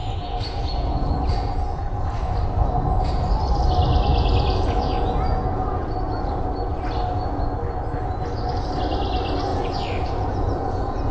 Krampenburg, near Müggelheim, Berlin - forest ambience, camping, aircraft
the nearby camping awakens, people rise tents and fix their lodges. forest ambience, frequently disrupted by aircrafts departing from Berlin Schönefeld airport.
(SD702, NT1A)